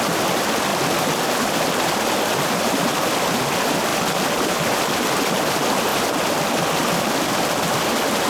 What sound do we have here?
small waterfall
Water falls down several steps in a small stream, quite noisily, recorded on Zoom H2 in the south of sweden.
creek, waterfall, flowing, stream, river, water, gurgling, babbling, rivulet, brook, running